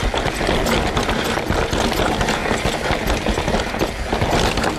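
Mountain bike rolling fast over a rough dirt and rock trail: continual clatter and rattle of the bike, with frequent sharp knocks as the tyres hit stones and roots.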